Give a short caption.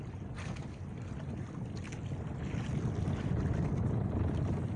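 Steady wind buffeting the microphone, over the wash of the sea around a small outrigger boat.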